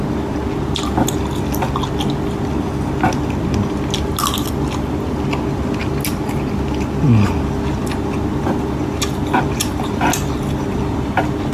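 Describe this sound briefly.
A person chewing a mouthful of fried duck and rice, with scattered light clicks of a spoon on the plate, over a steady low room hum.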